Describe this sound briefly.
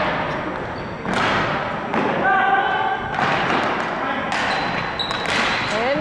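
Ball hockey play on a gymnasium floor: repeated sharp cracks of sticks hitting the ball, echoing in the hall, with players shouting.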